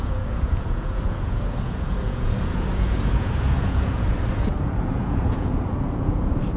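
Street traffic noise: a small car driving slowly past close by, over a steady low rumble. A few light clicks come in the second half.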